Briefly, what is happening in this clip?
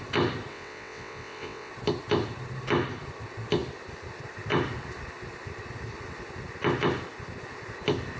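Eurasian nuthatch hammering with its bill at a window: sharp, irregular taps, about fifteen, some in quick pairs.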